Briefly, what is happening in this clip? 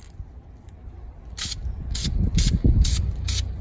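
Aerosol can of high-temperature red spray paint being worked over a brake caliper.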